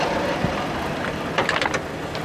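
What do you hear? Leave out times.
Steady running noise of a motor vehicle.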